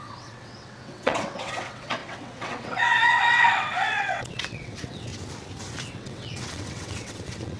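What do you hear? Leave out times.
Corrugated metal sheets clatter and knock as they are laid over a pit oven.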